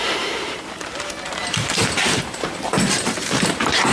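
Heavy boot footsteps on a wooden floor, a string of irregular knocking steps starting about two seconds in.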